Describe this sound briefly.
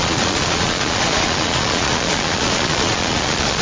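Water blasting from a dam's outlet conduit during a release, a steady, unbroken rushing noise of the falling jet and its spray.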